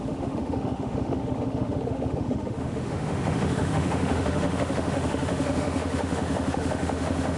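An engine running with a rapid, steady pulsing, growing louder and noisier about three seconds in.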